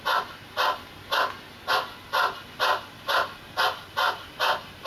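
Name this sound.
model locomotive sound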